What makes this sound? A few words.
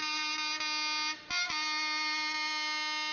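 diesel locomotive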